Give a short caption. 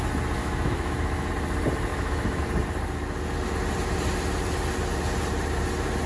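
An engine running steadily with a deep, even drone that does not change.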